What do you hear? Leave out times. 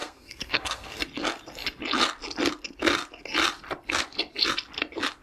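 Close-miked chewing and biting, with many sharp crunches: a mouthful of egg-wrapped gimbap and crisp radish kimchi.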